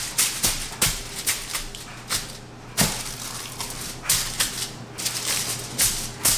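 Aluminum foil crinkling and crackling as it is pressed and folded around a sheet pan, in a run of irregular sharp crackles, several a second.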